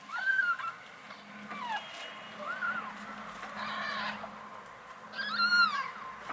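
Newborn kittens mewing: about six short, high, arching cries, roughly one every second, the loudest about half a second in and about five and a half seconds in.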